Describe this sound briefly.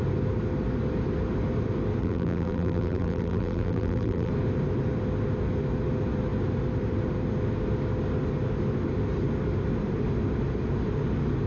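Steady cabin roar of an Airbus A220 in flight, heard inside the cabin over the wing: airflow and its Pratt & Whitney PW1500G geared turbofan engines.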